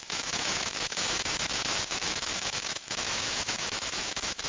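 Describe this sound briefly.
Disc grinder running a mini cup brush over an aluminium engine head cover, played greatly sped up so that it comes out as a dense, even hiss. The hiss breaks off suddenly for an instant several times.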